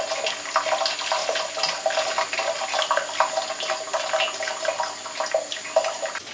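Boiling water poured from a kettle through a plastic funnel into a new oak barrel, splashing and gurgling steadily as it runs in; the pour tails off near the end. This is the hot-water soak of a new barrel, done to swell the oak staves so that it won't leak.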